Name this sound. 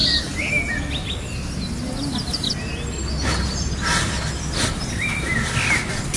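pressure cooker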